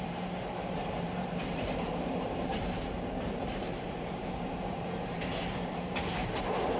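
CTA rapid-transit train running through a subway tunnel: a steady rumble of wheels on rail, with a low steady hum underneath.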